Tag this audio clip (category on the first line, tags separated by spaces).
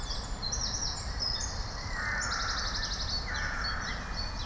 Soundscapes > Nature
soundscape nature meadow alice-holt-forest phenological-recording natural-soundscape raspberry-pi field-recording